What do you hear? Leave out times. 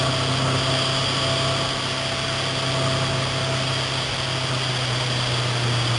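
Motorcycle engine running at road speed with steady wind and road noise.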